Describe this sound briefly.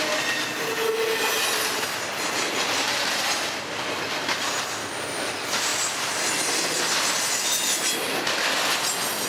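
Container and double-stack well cars of a freight train rolling past close by.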